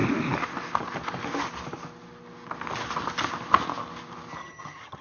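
A large sheet of origami paper rustling and sliding on a wooden table as hands fold and crease it, with scattered light taps and crinkles.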